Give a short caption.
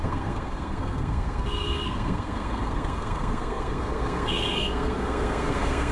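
A Bajaj Pulsar RS200's single-cylinder engine running at riding speed under steady wind noise on the camera microphone.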